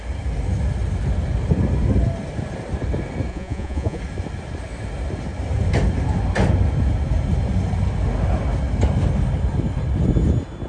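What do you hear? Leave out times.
Loaded container wagons of a freight train rolling past on a curve: a steady low rumble with clanks from wheels and couplings and a thin wheel squeal.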